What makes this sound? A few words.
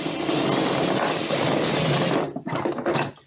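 drill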